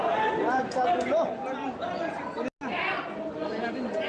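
Crowd chatter in a large hall: many voices talking and calling out over one another during a commotion. The sound cuts out completely for an instant a little past halfway.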